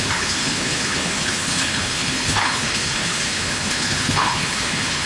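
Stick lip balm filling and capping line running: a steady machine hiss, with a few short clacks at uneven intervals.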